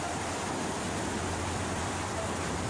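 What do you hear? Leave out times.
Water rushing out at high pressure from a sheared fire hydrant: a loud, steady rush that dips briefly a few times.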